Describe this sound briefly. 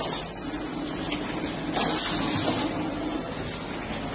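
Rotary zipper pouch packing machine running.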